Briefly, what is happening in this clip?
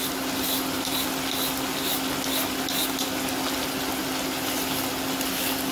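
Tomato and pepper sauce simmering in a pan on an induction hob: faint bubbling with scattered small pops and ticks over a steady low hum.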